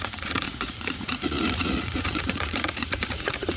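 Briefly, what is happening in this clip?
Model steam engine driving a cast-iron coffee grinder through a belt and roller chain: steady mechanical running with many small irregular clicks as the grinder works through coffee beans.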